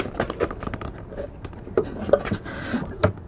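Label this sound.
hand tools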